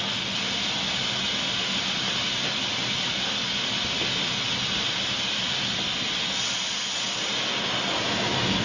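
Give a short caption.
Homemade rocket-candy smoke bomb (potassium nitrate and sugar) being lit: a few sharp clicks.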